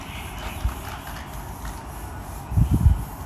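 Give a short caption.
Aerosol spray-paint can hissing in short bursts over steady outdoor ambience.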